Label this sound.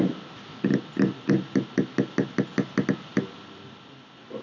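tapping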